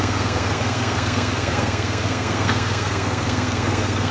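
All-terrain vehicle engine running steadily at low speed as it tows a trailer, an even, unchanging drone.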